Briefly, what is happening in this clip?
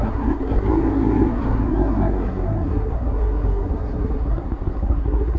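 KTM Duke 390's single-cylinder engine and exhaust accelerating through the gears.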